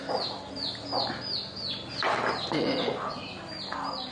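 Chickens clucking and peeping, with a steady run of short, high, falling cheeps about three a second. A sharp knock cuts in a little past one and a half seconds in.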